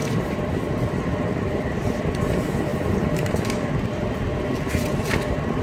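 Steady background noise with faint constant tones and a few faint clicks.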